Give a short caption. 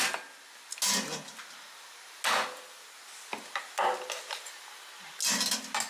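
Kitchen knife chopping through a raw lobster's shell on a cutting board.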